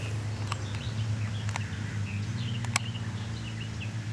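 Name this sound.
motorcycle engine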